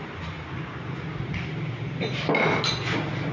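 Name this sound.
metal clanks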